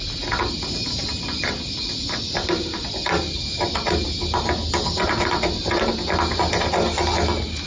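A hooked metal pick scraping and picking around a stud on a car's painted steel engine lid: a quick run of short, faint scratches and clicks, sparse at first and denser from about two and a half seconds in until near the end.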